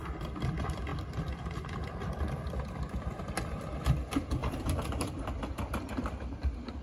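Miniature 7¼-inch gauge locomotive running past with a rapid mechanical beat, its wheels clicking over the track, loudest about three and a half to four and a half seconds in as it passes closest.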